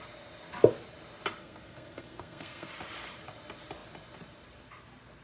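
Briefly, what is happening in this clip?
Pottery work on clay: a few sharp knocks.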